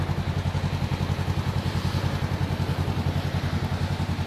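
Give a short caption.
Honda CBR500R's parallel-twin engine idling steadily, with an even exhaust note.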